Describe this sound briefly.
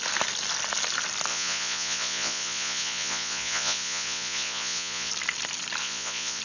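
Fish frying in hot oil in a frying pan on a camp stove.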